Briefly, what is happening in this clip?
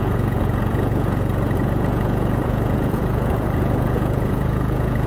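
ATV engine running at a steady speed while under way, a constant low drone with no change in pitch.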